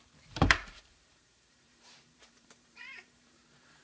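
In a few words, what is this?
cat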